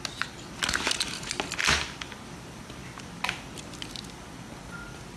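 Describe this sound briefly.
Plastic Hot Wheels Mystery Models blind-bag pouch crinkling loudly as it is handled and torn open by hand, in two long spells of crackling.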